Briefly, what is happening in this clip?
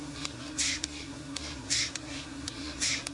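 Dairy milking machines running.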